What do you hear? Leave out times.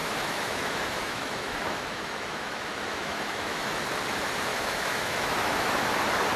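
Steady rushing of wind and propeller on the onboard camera of an FPV aircraft in flight, with a faint steady hum underneath.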